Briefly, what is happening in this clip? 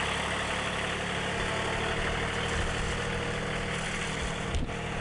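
John Deere 3033R compact tractor's three-cylinder diesel engine running steadily.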